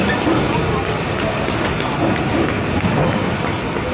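Indistinct voices of people talking in the background over a steady outdoor noise, with a few faint clicks.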